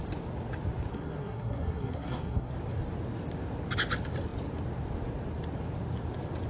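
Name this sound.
house sparrow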